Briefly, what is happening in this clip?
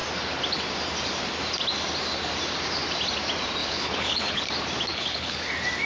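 Outdoor ambience: bird chirps and short calls scattered over a steady background hiss.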